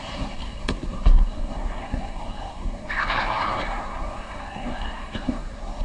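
Wild turkey gobbler gobbling once, a rapid rattling call lasting about a second, a little past the middle. Earlier, about half a second in, come two sharp knocks, the second the loudest sound.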